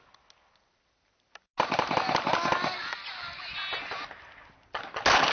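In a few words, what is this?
handgun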